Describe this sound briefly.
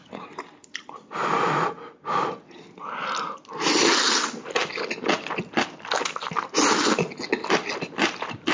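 Close-miked eating of spicy jjamppong noodles.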